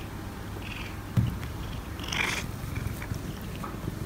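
An Oriental cat purring faintly, with a soft thump about one and a half seconds in.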